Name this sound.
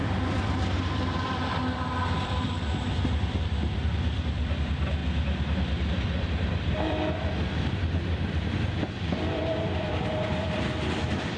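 freight train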